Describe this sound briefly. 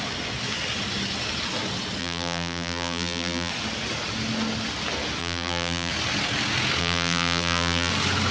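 Road traffic passing close by: engines of vans, trucks, cars and motorcycles running and swelling as they pass.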